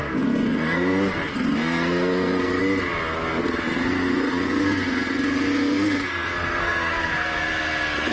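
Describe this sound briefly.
Two-stroke dirt bike engines revving hard on a hill climb, the pitch climbing and falling.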